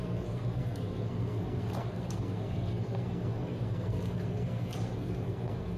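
Raw mutton pieces being moved by hand in a steel pot, with a few faint clicks and soft squishes, over a steady low hum.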